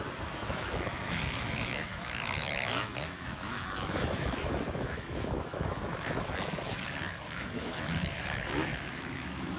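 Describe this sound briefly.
Motocross dirt bike engines revving hard on the track, pitch rising and falling as the bikes accelerate, shift and pass.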